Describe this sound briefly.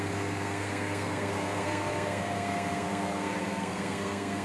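Steady low mechanical hum with a constant hiss, as of indoor air handling, with a few faint ticks.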